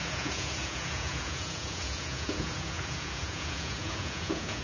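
Food stir-frying in a pan, a steady sizzling hiss, with a couple of faint taps.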